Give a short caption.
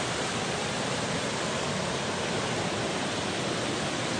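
Water pouring over a low river weir: a continuous, even rushing.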